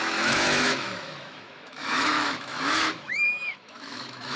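Monster truck engine running hard, then blipped in three short revs, each rising and falling in pitch. A brief high whistle-like tone cuts in between the second and third revs.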